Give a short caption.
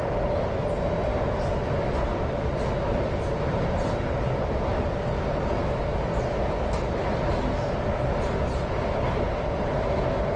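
Singapore MRT train running steadily between stations, heard from aboard: a continuous rumble with a humming tone running through it.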